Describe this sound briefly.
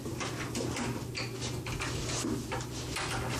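Scattered light knocks and clicks over a steady low hum.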